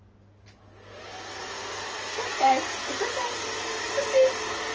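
Handheld blow dryer switched on about a second in, its steady blowing noise building up and then running evenly. Two short louder sounds stand out over it, near the middle and near the end.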